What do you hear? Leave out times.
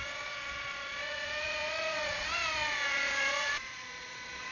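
Converted Graupner Koala RC model helicopter, with a single fixed-pitch main rotor and a tail rotor, flying with a high, steady whine. The pitch dips and rises as the rotor speed changes with the throttle.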